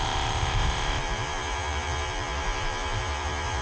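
Ingco 20 V cordless pressure washer's pump motor running steadily, its water jet spraying into a plastic recycling bin.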